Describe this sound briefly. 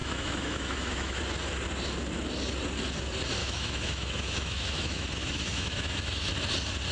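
Passenger train rolling past on the far tracks over a steady low rumble, its wheels clicking rapidly over the rail joints.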